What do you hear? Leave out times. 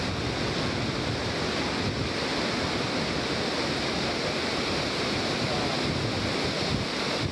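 Devil's Throat (Garganta del Diablo) cataract of Iguazu Falls: the steady rush of a huge volume of falling water.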